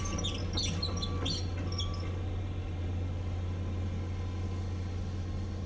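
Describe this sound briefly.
John Deere excavator's diesel engine running steadily while it works.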